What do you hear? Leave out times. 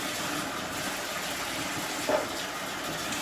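Water running steadily from a tap into a kitchen sink during a baby's bath.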